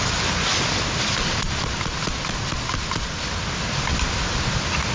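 Camp cookware being handled: a quick run of about nine light clicks and taps over a couple of seconds, over a steady low rush.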